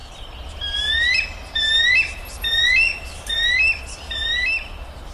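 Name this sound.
train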